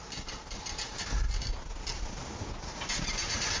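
Whiteboard eraser wiping across a whiteboard in several uneven rubbing strokes, with a low thud a little over a second in.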